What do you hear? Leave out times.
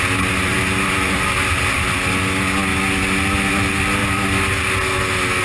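AJP SPR 310 enduro motorcycle's single-cylinder engine pulling steadily under load on a gravel track, holding revs for long stretches with a few shifts in pitch, over wind and tyre noise.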